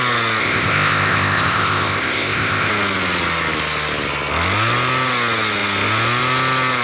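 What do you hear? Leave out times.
A small gasoline engine running.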